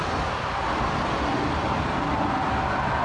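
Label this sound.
bus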